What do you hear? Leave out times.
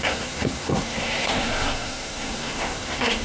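Scalpel blade scraping and cutting around the edge of a drilled hole in a soft baseboard: a quiet run of fine scratching ticks.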